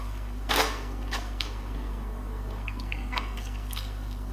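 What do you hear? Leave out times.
A person chewing a bite of juicy smoked turkey breast: faint wet mouth sounds and small clicks.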